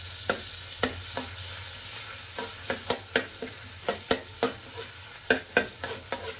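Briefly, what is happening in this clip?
Metal spatula scraping and tapping against a stainless-steel wok over sizzling oil, many sharp clicks.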